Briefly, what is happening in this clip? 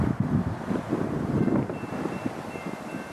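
A diesel locomotive's multi-chime air horn, from an approaching Norfolk Southern EMD SD40-2, blowing for a road crossing.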